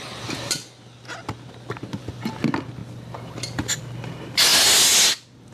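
Air hissing out of the valves of an Advanced Elements AE1044 inflatable kayak as it is deflated: a fading hiss at first, then a few clicks and knocks of handling, then a short, loud rush of air about four and a half seconds in that cuts off sharply, and another hiss that fades away near the end.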